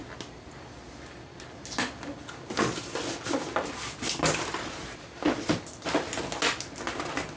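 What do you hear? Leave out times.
Packaging being peeled and torn off a boxed microphone: irregular crinkling, rustling and tearing, broken by sharp snaps and taps.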